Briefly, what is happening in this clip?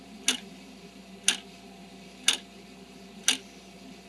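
Countdown timer ticking.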